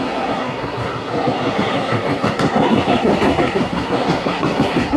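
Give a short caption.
A JR Freight container train's wagons (Koki container flatcars) rolling past at speed, their wheels clattering over the rail joints.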